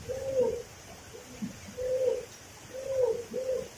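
A dove cooing: four short, arched coos, the last two close together.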